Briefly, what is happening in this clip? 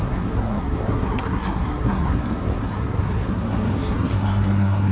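Steady road traffic rumble with wind buffeting the microphone.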